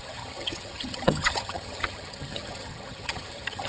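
Small splashes and lapping of water against a kayak hull as it is paddled along, with a louder knock a little over a second in.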